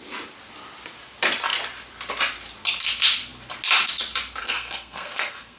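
Hands handling a replacement laptop RAM module and small parts around the opened MacBook: a run of irregular small clicks and crackles, starting about one and a half seconds in and stopping shortly before the end.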